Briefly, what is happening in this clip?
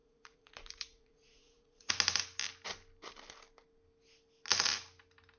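Small metal awl parts being picked out of vibratory-tumbler media and dropped onto a wooden tabletop: light clicks and rattles of the media.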